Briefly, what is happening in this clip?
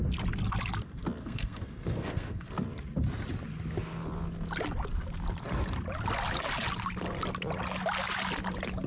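Water splashing and sloshing at the side of a kayak as a fish is held in the sea, with irregular knocks and rustling from handling the fish and a gear bag on board.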